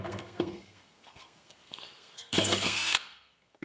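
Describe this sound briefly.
Cordless drill-driver backing screws out of a table mount on an aluminum camper door, running in four bursts of whining motor.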